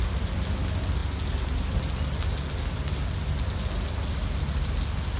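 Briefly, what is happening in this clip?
Steady rain falling, a constant patter and hiss with no single drops or events standing out, over a low steady rumble.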